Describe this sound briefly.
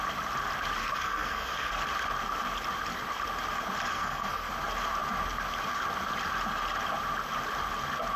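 Steady rush and splash of water along a sailing catamaran's hull as it moves under sail.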